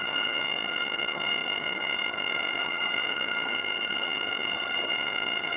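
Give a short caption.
Rainforest insect chorus: a steady, high-pitched whine in several stacked tones.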